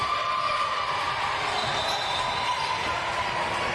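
A basketball being dribbled on a gym court during a game, over a steady background of gym and crowd noise.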